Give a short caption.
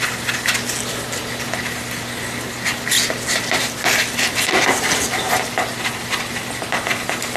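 A small stick tapping and scraping in a well of a plastic mixing tray as two-part epoxy is stirred.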